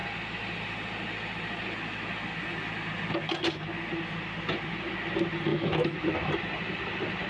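JCB 3DX backhoe loader's diesel engine running steadily under load while the backhoe bucket digs in a narrow trench. Sharp knocks and scraping of the bucket against soil and stones come about halfway through and again about three-quarters in.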